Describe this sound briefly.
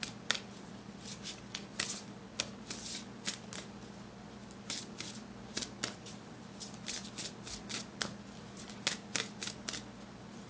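Angelarium oracle cards being shuffled by hand: a long run of quick, irregular card slaps and flicks. A faint steady hum lies underneath.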